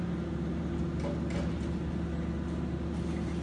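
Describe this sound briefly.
Large Komatsu high-reach demolition excavator's diesel engine running steadily under load as it works its boom, with a few faint knocks later on.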